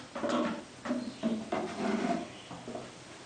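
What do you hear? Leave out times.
Clicks, knocks and rubbing of plastic parts being handled as clear tubing is pushed and wound into the base of a PC water-cooling reservoir.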